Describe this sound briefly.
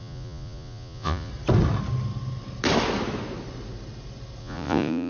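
Cricket bat hitting balls in an indoor practice net: five sharp knocks, each with a short echo.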